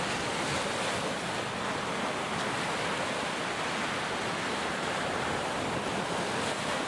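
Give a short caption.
Ocean surf breaking and washing up on a sandy beach: a steady rush of waves.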